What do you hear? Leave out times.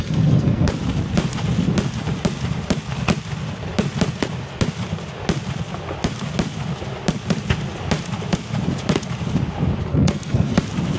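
Daytime display fireworks.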